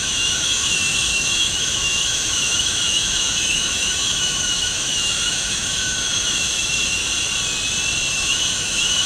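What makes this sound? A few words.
RC helicopter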